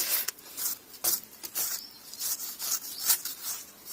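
A stick scraping caked mud out of a car tyre's tread: a string of short, faint scrapes, about two a second.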